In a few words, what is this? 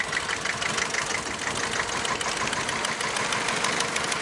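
tractor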